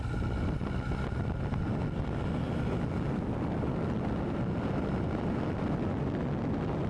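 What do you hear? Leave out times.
Onboard sound of a Honda CB1000R motorcycle being ridden: its inline-four engine running steadily under heavy wind noise on the microphone.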